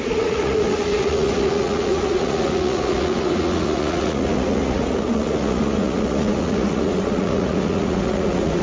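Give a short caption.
Metro train running along the station platform, loud and steady, its motor whine sliding slowly down in pitch as it slows.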